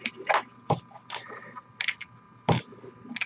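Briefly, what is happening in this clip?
Nearly empty plastic dropper bottle of paint being squeezed, sputtering and crackling in short irregular spurts of air and paint: the sound of a paint bottle running thin.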